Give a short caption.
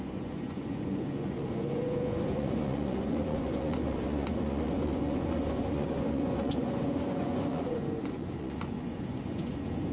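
Scania G460 truck's diesel engine and road noise heard inside the cab while hauling a heavy load at highway speed.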